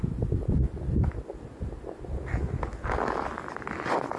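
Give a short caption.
Footsteps crunching in snow, irregular and fairly faint, mixed with rustling from the phone being handled.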